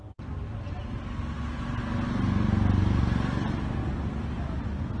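A motor vehicle passing by outdoors: its engine and road noise grow louder to a peak about two and a half seconds in, then fade.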